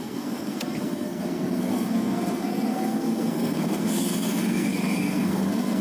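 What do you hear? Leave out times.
Car engine running and tyres rolling, heard from inside the cabin while driving slowly on a rough road. The engine note rises and falls gently, with a few short knocks along the way.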